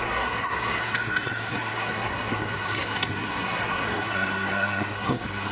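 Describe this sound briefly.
Ambulance two-tone siren alternating between a high and a low note as the ambulance approaches and passes.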